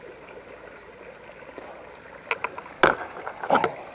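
Handling knocks and clicks while a small chub is unhooked: a few sharp clicks about two and a half seconds in, one louder knock just after, and another short cluster of knocks near the end.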